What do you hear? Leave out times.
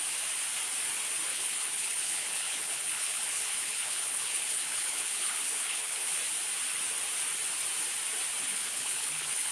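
Steady rushing of flowing water, even throughout, with a steady high-pitched hiss over it.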